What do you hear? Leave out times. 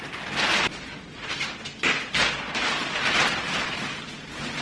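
Thick plastic wrapping being pulled and bunched off a couch, crinkling and rustling irregularly, with a few sharper crackles.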